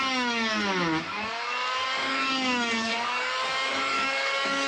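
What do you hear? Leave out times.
Small handheld electric planer switching on and cutting into oak frame timber.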